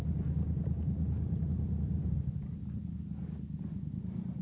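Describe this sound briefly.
Yamaha MT-07 parallel-twin engine heard from the rider's seat, running steadily at low road speed.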